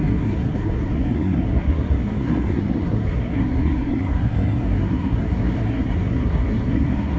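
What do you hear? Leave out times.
Steady cabin roar of a jet airliner on its landing approach: engine and airflow noise with a faint steady whine above it.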